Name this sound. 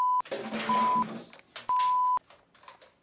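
censor bleep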